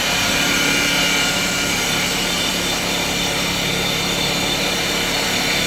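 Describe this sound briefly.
CNC wood turning lathe running and cutting a long wooden blank. Steady machine noise from the motors and spindle together with the tool cutting the spinning wood, with several steady tones and slight swells in loudness now and then.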